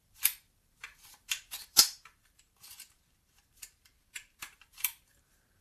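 Sharp metallic clicks and clacks from the controls of a Smith & Wesson M&P 15-22 .22 rifle being worked by hand, such as the charging handle and bolt catch. There are about nine of them over five seconds, and the loudest comes about one and a half seconds in.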